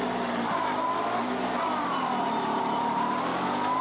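Kubota B2441 compact tractor's three-cylinder diesel engine revving hard under load while stuck in deep mud. Its pitch rises about a second in, then sags and climbs back up again.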